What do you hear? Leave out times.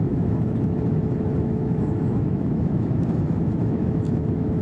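Steady airliner cabin noise inside an Airbus A321-212 in flight: a continuous rushing drone of airflow and its CFM56 engines, with a steady hum held at one pitch on top.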